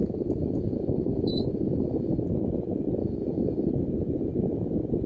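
Air blowing from a Mitsubishi room air conditioner's outlet buffets the microphone, a steady low rushing flutter. About a second in comes one short, high beep.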